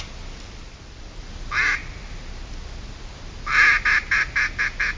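Duck quacking: a single quack, then a loud quack followed by a quick run of shorter quacks, about five a second, growing fainter.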